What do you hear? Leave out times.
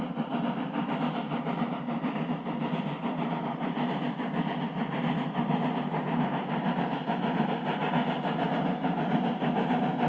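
Steam motor coach running along the track toward the listener, the sound of its engine and running gear on the rails growing steadily louder as it draws near.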